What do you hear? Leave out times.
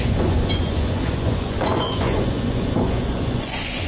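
Compressed air hissing steadily from a shop air hose at a hydraulic pump.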